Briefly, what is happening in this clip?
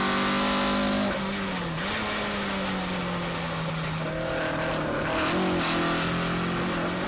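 Rally car engine heard from inside the car, pulling away hard from a standstill and accelerating up through the gears at full throttle. The pitch climbs and drops back at each upshift.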